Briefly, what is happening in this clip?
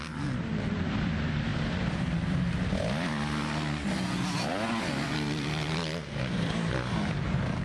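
Motocross dirt bike engines revving hard, the pitch climbing and dropping again and again as the riders accelerate out of corners and shut off the throttle.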